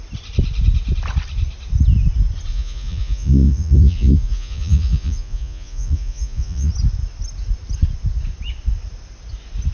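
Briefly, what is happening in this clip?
Natural outdoor ambience: a steady high-pitched insect drone with scattered bird chirps, over an uneven low rumble that swells and fades.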